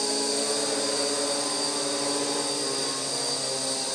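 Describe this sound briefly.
WLtoys V212 micro quadcopter's four brushed motors and propellers buzzing steadily in flight, the pitch wavering slightly as the throttle changes.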